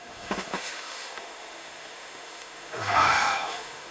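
Two light knocks of a phone being handled about half a second in, then a man's loud sniff lasting under a second about three seconds in.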